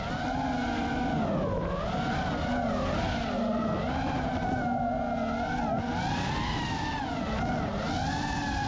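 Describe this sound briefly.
FPV racing quadcopter's electric motors and propellers whining loudly, the pitch rising and falling constantly with the throttle as the drone swoops and banks, over a steady rush of prop wash.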